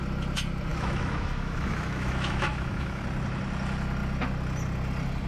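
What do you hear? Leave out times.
A motor vehicle engine idling steadily, with scattered sharp metallic clicks and clanks as aluminium solar-panel mounting rails are handled.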